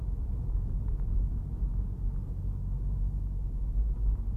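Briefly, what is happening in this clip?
Turbocharged Mazda MX-5 engine and road rumble heard inside the cabin.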